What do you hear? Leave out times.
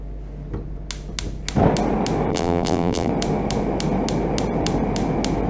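Gas hob burner being lit.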